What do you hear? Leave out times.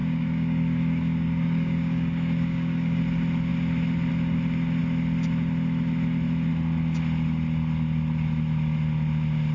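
Motorcycle engine running steadily at road cruising speed, with wind rush over the bike.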